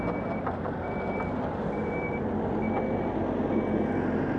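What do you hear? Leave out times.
Hidromek 102B backhoe loader's diesel engine running and revving as it works.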